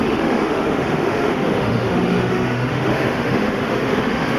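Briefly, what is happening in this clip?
Busy street traffic: a steady din of car engines and tyres.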